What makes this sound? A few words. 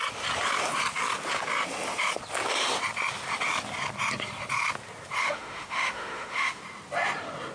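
dog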